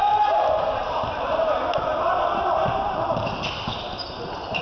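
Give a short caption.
Basketball game: many voices shouting from players and spectators, with a basketball bouncing on the hardwood court.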